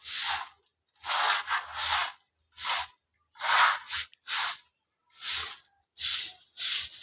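Stiff grass broom sweeping a hard courtyard floor: about a dozen short swishes of the bristles in quick succession.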